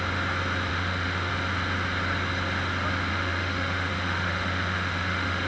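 Cessna 150's Continental O-200 four-cylinder engine and propeller running steadily in flight, heard inside the cabin as a constant low hum with a steady rushing hiss over it.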